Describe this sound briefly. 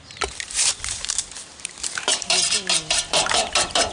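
Prawns being mixed with egg and spice powders in a metal vessel: clinking and clattering against the metal and wet stirring.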